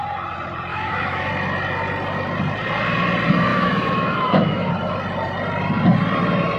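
Massey Ferguson tractor's diesel engine running under load while pulling a heavily loaded trolley, with a steady whine over the engine note that wavers slightly in pitch. Two short knocks come about four and a half and six seconds in.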